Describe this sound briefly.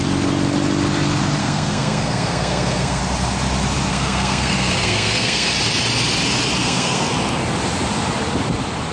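Road traffic circling a roundabout: car and truck engines humming and rising and falling as vehicles pass, with tyre noise.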